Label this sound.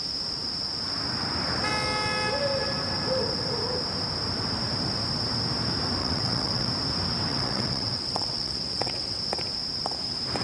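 ambience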